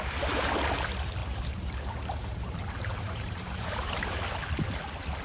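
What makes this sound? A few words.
sea waves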